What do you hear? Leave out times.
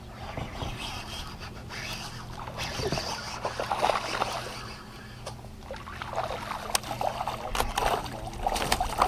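Water splashing and sloshing around a kayak.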